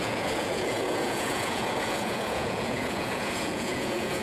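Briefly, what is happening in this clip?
Double-stack container well cars of a Union Pacific intermodal train rolling past close by: a steady, loud noise of steel wheels running on the rails.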